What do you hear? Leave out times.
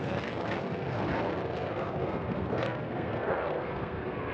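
Belgian F-16's Pratt & Whitney F100 turbofan running with the afterburner lit as the jet passes and climbs, a loud, steady jet roar.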